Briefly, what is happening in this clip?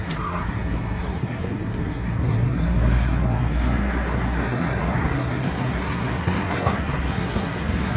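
Outdoor ambience.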